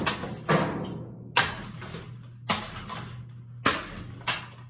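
Ceiling fan spinning, its damaged blades being struck in a series of loud knocks, about one a second, that die away about four and a half seconds in, over a low steady hum.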